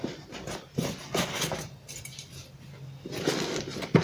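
Packing material being handled in a cardboard box: plastic film over a foam-packed parcel crinkling and rustling, with scattered small clicks. The sound is quieter in the middle and louder again near the end.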